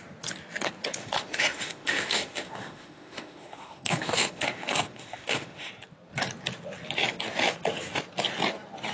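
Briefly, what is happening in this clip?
Plastic and paper packaging crinkling and rustling in irregular crackly bursts as it is handled and opened.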